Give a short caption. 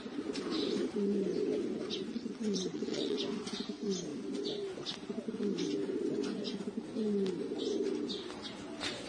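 Domestic pigeons cooing continuously, many coos overlapping, with scattered short clicks.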